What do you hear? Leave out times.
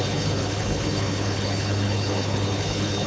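Lockheed C-130J's Rolls-Royce AE 2100 turboprop engines and six-blade propellers running, heard from inside the aircraft: a steady low drone with a strong hum.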